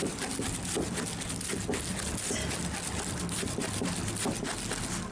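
Kitchen knife slicing a roll of gimbap into rounds on a cutting board: a run of short knocks and scrapes, roughly two a second, as the blade cuts through the rice and seaweed and meets the board. A steady background din runs underneath.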